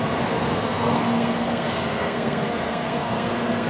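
Steady, loud machinery noise of a timber-processing plant, with a few faint steady hums under an even roar and no distinct knocks.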